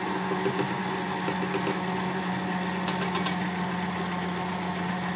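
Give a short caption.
Kenwood stand mixer motor running at its lowest speed, a steady hum as the dough beater turns in the steel bowl.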